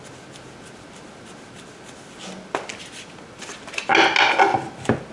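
Tarot cards being handled on a wooden table: soft rubbing and sliding of cards with a few small clicks, picking up about two and a half seconds in and loudest a little later.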